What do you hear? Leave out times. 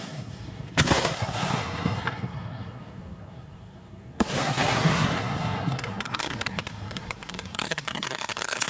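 Fireworks fired from ground racks at close range.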